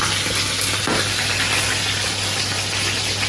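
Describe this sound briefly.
Pieces of marinated conger eel sizzling as they fry in a pan, a steady hiss.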